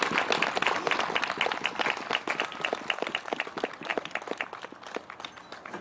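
Audience applauding, many hands clapping, thinning out to a few scattered claps and dying away near the end.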